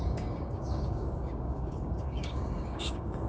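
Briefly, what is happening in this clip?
Canaries chirping in short, scattered calls over a steady low background rumble.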